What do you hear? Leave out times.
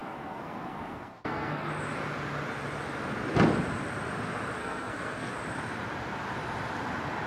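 Steady city hum with small birds chirping.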